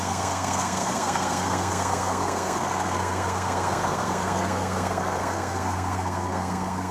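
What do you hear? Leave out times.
Kubota DC-70 Plus combine harvester running under load in a rice paddy.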